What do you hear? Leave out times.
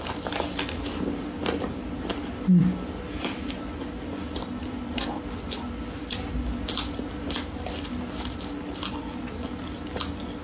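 Close-miked mukbang eating of mini cream puffs: bites and wet chewing with many small mouth clicks and lip smacks.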